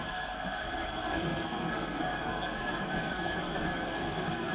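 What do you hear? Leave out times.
DCC sound decoder in an OO gauge model diesel locomotive playing a steady diesel engine idle through the model's small speaker.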